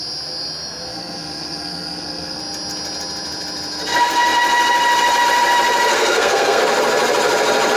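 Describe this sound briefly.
Bowl coring machine running.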